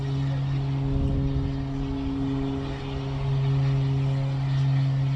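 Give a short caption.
Steam locomotive approaching along the line with a steady low drone throughout.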